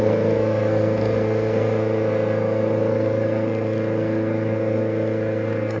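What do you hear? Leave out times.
Speedboat engine running at a steady high speed while towing a water skier.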